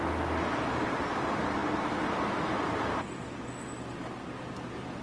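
Road traffic noise: a steady rumble of passing vehicles that drops abruptly to a quieter, steady hum a little over three seconds in.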